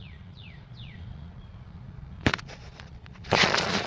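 A bird gives a few quick falling chirps in the first second or so. About halfway through there is one sharp click, and near the end a short rasping scrape, all over a steady low hum.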